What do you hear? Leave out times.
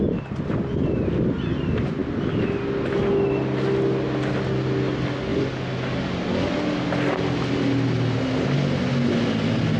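An engine runs throughout, its pitch slowly sliding down and up as the revs change, with a few sharp clicks along the way.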